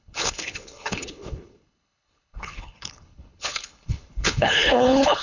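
Scattered clicks, knocks and rustling from handling gear in a small boat, then about four and a half seconds in a man's drawn-out vocal exclamation with a wavering pitch.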